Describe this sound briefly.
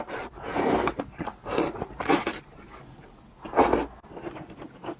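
Close-up eating sounds of thick noodles in broth: short, irregular slurps and wet chewing, with clicking mouth sounds between them and a few longer, louder slurps.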